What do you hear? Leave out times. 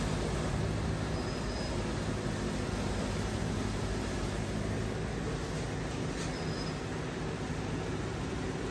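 Tractor-driven straw bale chopper running, its rotor and fan blowing chopped straw out of the chute, over a low steady hum.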